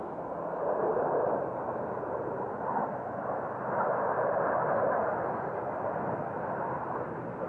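Distant roar of the Air Force Thunderbirds' F-16 jets flying over in formation: a steady rushing noise that swells twice.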